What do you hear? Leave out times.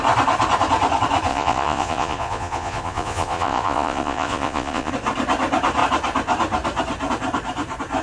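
A pencil rubbing quickly back and forth on a paper colouring page as colour is filled in.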